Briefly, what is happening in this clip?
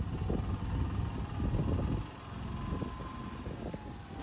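A motor vehicle running with road noise, a loud uneven low rumble.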